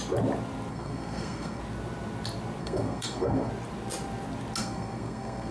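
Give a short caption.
Hands tapping, slapping and brushing together during sign language, giving scattered sharp clicks.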